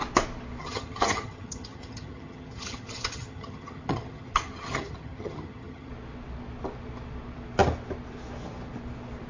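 Cardboard trading-card box being handled: scattered taps, scrapes and rustles, with the loudest knock near eight seconds in. A faint steady hum sits underneath.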